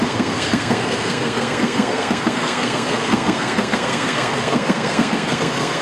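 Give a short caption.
Silver JR West electric commuter train rolling past, its steel wheels clacking over rail joints in an uneven run of sharp beats over a steady rolling rumble.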